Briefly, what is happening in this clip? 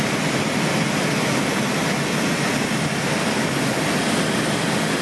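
Steady engine and air noise inside the cabin of a small aircraft in flight, unchanging in level.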